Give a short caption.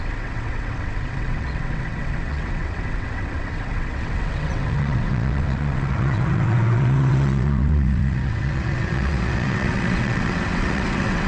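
Car engine idling at a stop.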